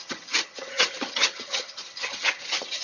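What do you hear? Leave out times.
Gloved hands pressing and stretching soft bread dough out flat on a floured stone countertop.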